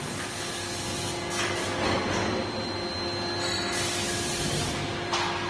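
Forge shop machinery running around a CNC hydraulic die forging hammer: a loud, steady machine hum and hiss with several held tones, and two knocks, about one and a half seconds in and again near the end.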